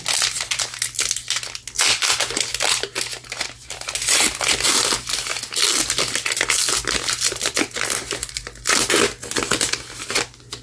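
A 2017 Football Classics trading-card pack's wrapper crinkling and tearing in irregular bursts as it is squeezed and ripped open by hand. The crinkling stops about a second before the end.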